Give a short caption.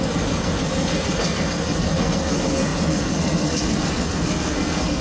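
Diesel locomotive engine running steadily while it hauls loaded flatcars slowly past, with wheels clicking over the rails.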